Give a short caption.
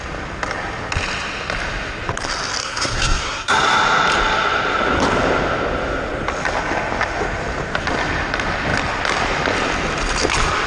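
Ice hockey skates carving and scraping across the ice, a rushing hiss that swells and fades with each stride and turn, broken by sharp clacks of the stick on the puck and ice.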